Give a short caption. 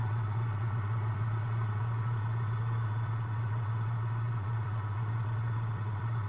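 Samsung front-loading washing machine in its 1200 RPM spin cycle, the drum spinning at full speed: a steady, loud low hum with a fainter steady whine above it.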